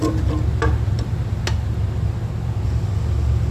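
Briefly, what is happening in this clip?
Wooden spoon stirring coconut milk in an enamel pot, with irregular small scrapes and taps against the pot, over a steady low rumble. The coconut milk is being heated and stirred toward a boil.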